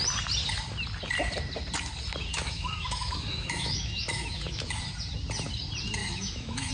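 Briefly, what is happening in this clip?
Birds chirping and twittering outdoors, with many short, quick calls throughout, some sweeping down in pitch, plus a few soft clicks and a low steady rumble underneath.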